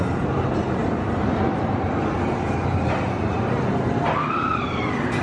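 Haunted-house maze soundtrack playing loudly: a dense, steady rumbling din, with a wailing cry that rises and falls about four seconds in.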